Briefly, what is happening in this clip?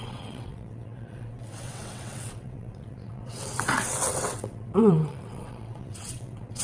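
A person slurping a mouthful of instant ramen noodles and chewing.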